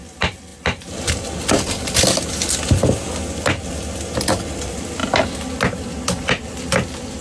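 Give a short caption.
Kitchen knife chopping green bell pepper and onion on a wooden cutting board.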